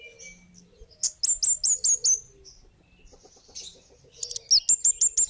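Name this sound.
flowerpecker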